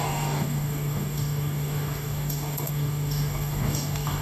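Computer mouse clicked twice in quick succession about three seconds in, over a steady low electrical hum and faint hiss.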